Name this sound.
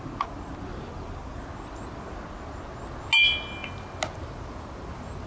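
clink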